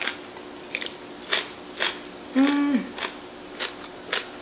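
Close-up chewing of crunchy raw Korean green chili pepper: irregular crisp crunches and wet mouth clicks. A short hummed 'mm' comes about two and a half seconds in.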